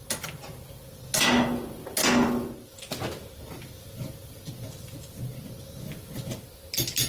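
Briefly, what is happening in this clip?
Metal hand tools clanking and clicking against copper tubing while a refrigerant line set is cut and flared.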